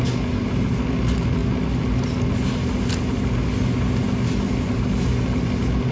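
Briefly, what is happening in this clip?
Steady low hum of commercial kitchen machinery, with a few short crinkles and knocks as plastic film is pulled off raw tuna blocks on a plastic cutting board.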